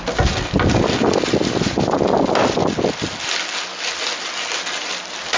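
Clear plastic bag crinkling and rustling as a small part is unwrapped by hand, with two low thumps in the first second. After about three seconds it goes quieter, with scattered crackles.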